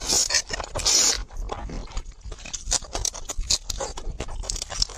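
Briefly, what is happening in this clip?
Mouth sounds of eating spicy noodles: slurping and wet chewing, a quick, dense run of smacks and clicks with a few louder slurps.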